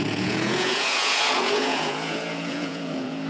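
Drag car engine accelerating hard, its pitch climbing in steps through gear changes, with a loud rush of noise about a second in. The sound cuts off suddenly at the end.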